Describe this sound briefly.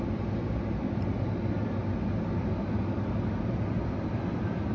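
NJ Transit double-deck MultiLevel passenger coaches rolling past: a steady rumble of steel wheels on the rails.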